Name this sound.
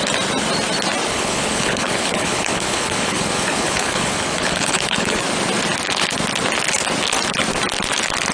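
cats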